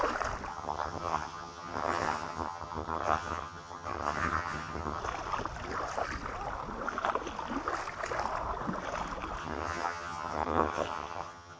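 Kayak paddle strokes dipping and splashing roughly once a second, with water washing along the hull over a low wind rumble on the microphone. The strokes stop near the end.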